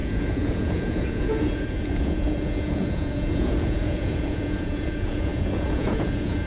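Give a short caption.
Freight train tank cars rolling past at close range: a steady rumble of steel wheels on the rails, with a faint thin steady whine above it.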